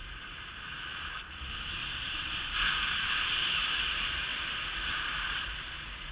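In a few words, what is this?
wind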